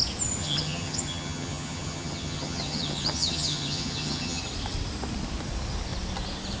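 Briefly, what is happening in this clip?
Small songbirds chirping and singing, a run of quick high chirps and trills over a steady low outdoor rumble.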